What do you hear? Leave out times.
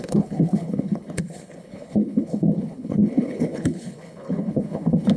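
Cutters snipping the excess tails off plastic cable ties.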